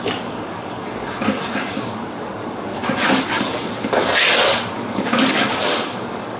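Plastic bench scraper cutting down through soft dough and scraping on a bamboo cutting board, a series of short rasping strokes with the loudest, longest one about four and a half seconds in.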